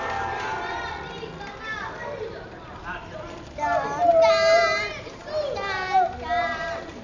Taranto, Province of Taranto, Italy - Children curious about us, our friends and the sound recoder
Children from the old town of Taranto, playing in Largo San Martino, check at me, fabio and other people with us. They ask us what we were doing and other information, then they get curious about the recorder and start to interact.
Recorded for Taranto Sonora, a project headed by Francesco Giannico.
13 August 2010, ~12:00